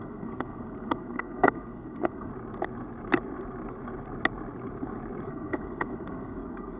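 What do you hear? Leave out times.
Steady rolling and wind noise of a bicycle riding on an asphalt road, heard through a bike-mounted camera.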